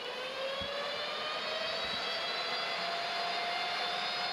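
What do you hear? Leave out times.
Diesel locomotive's engine running up.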